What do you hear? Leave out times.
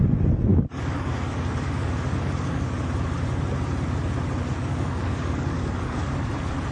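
Strong wind near a tornado.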